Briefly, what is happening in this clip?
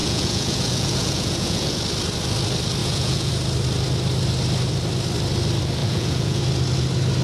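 Freight cars of a long Union Pacific train rolling past on a curve: a steady rumble of steel wheels on the rails over a low, even drone.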